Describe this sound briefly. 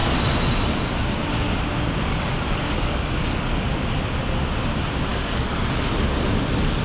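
Severe thunderstorm.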